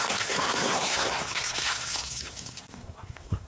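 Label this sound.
dog splashing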